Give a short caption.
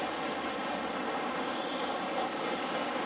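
Network Rail New Measurement Train, an HST with Class 43 diesel power cars, running past.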